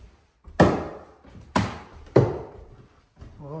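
Footsteps climbing a wooden staircase: three heavy steps land on the wooden treads, each followed by a short ring. Near the end the stairs creak.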